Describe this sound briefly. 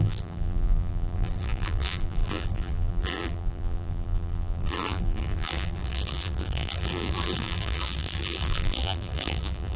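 Clear cellophane shrink-wrap being torn and peeled off a cardboard box.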